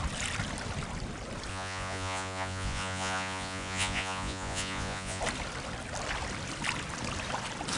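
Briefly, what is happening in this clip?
Small river waves lapping against a sandy bank, a steady watery wash with a low rumble underneath and scattered small clicks.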